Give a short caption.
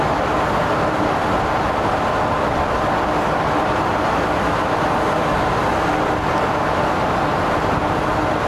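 Steady, loud drone of shipboard machinery, a dense even rush with a faint constant hum underneath, with no distinct knocks or changes.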